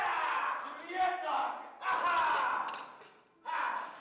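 A man's loud yelling as a sabre fight begins: four long, drawn-out war cries with short breaks between them, the last starting just before the end.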